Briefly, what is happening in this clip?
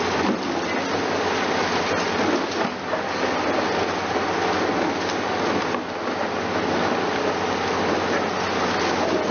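Caterpillar 336E hydraulic excavator running steadily while its demolition attachment crunches and tears concrete.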